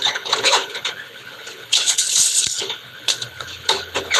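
Handling clatter of an aluminium extrusion and a steel tape measure on a saw's metal table: a run of clicks and rattles, a brighter rasping burst about two seconds in, and more clicks near the end.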